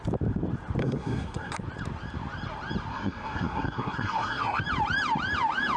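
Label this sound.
siren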